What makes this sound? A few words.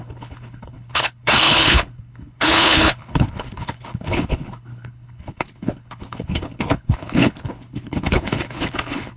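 drill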